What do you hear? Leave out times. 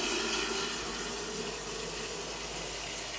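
Kitchen tap running into an electric kettle, filling it.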